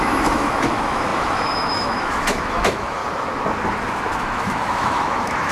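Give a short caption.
Electric tram running past and pulling away along the rails: a steady rumble and rush.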